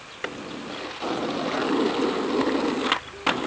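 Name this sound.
skateboard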